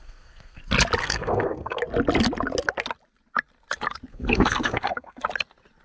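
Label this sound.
water splashing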